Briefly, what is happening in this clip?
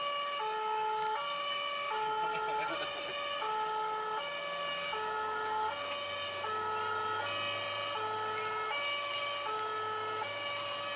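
Two-tone emergency siren of a fire brigade command car, heard from inside the car, alternating steadily between a lower and a higher pitch on an emergency run. Engine and road noise run low underneath.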